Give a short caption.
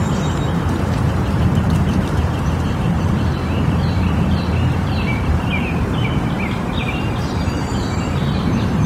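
Steady rushing noise of wind and water.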